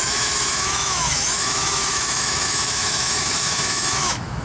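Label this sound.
drill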